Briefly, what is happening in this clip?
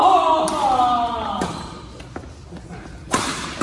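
Badminton rackets striking a shuttlecock through doubles rallies.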